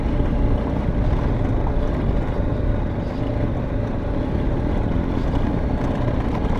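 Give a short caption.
BMW G310GS single-cylinder motorcycle engine running at low speed on a rough gravel track, with a steady rumble of tyres on the gravel.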